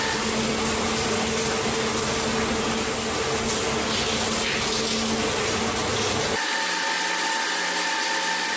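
Shower water spraying steadily, a constant hiss, with a low steady hum underneath that shifts pitch twice.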